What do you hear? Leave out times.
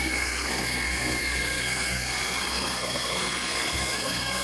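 Cordless 20-volt brushless pressure washer running, its motor and pump giving a steady high whine over the hiss of the water jet spraying onto a motorcycle.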